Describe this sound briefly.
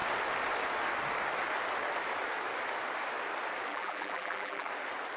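Applause, a crowd clapping, fading out steadily.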